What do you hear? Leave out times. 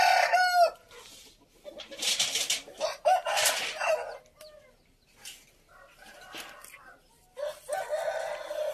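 Roosters crowing: three long crows.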